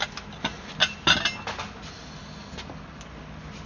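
Light metallic clinks and taps of a tire bar and tools knocking against a truck wheel's rim on a tire changer: a quick cluster in the first two seconds, then one more tick about three seconds in.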